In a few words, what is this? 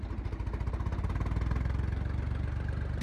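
tractor engine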